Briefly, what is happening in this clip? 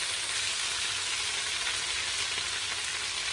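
Blended pepper, onion and ginger purée poured into hot oil in a pan, frying with a loud, steady sizzle as its liquid boils off in the oil. The sizzle swells up in the first moment of the pour.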